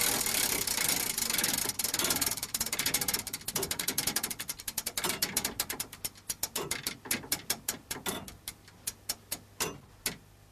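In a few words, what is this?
church clock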